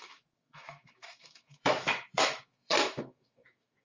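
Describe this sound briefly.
Handling sounds from a metal trading-card tin being opened and its foil packs taken out: light clicks and rustles.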